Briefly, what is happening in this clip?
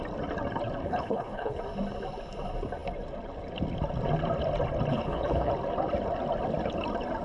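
Scuba breathing underwater, heard through a GoPro's waterproof housing: exhaled bubbles bursting from a regulator in long rushing surges.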